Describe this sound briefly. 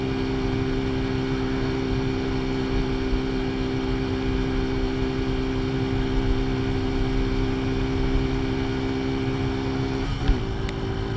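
AJS Tempest Scrambler's small single-cylinder engine running steadily under way, its ignition timing set half advanced, with wind noise over the microphone.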